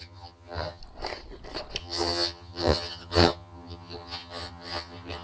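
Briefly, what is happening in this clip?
A person chewing and biting hot pot food, aged bean curd skin with rice.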